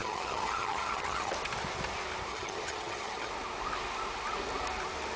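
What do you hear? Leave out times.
Vintage wall clock movement ticking steadily as its escapement runs, light regular ticks over a steady background hiss.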